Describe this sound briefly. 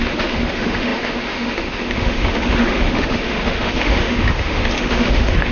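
Mountain bike riding over a dirt trail: rumbling tyre noise and quick rattles and ticks from the bike, with wind rushing over the microphone.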